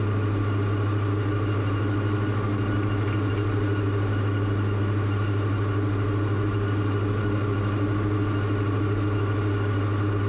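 Diamond DA42 twin's two Austro AE300 turbodiesel engines and propellers droning steadily, heard inside the cockpit: an even, unchanging low hum with a strong deep tone.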